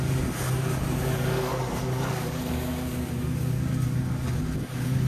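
Stand-on zero-turn mower engine running steadily at a constant pitch as the mower cuts through long, thick grass.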